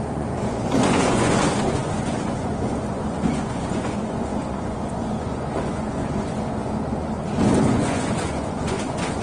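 Interior of a Wright Solar single-decker bus with a ZF automatic gearbox running along: a steady engine and road drone. Two loud knocks from the bus body stand out, about half a second in and about seven and a half seconds in, with a smaller one in between.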